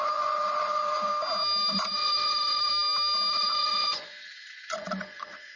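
1941 Bridgeport J-head milling machine running with a steady whine, cutting off suddenly about four seconds in. A few faint clicks follow.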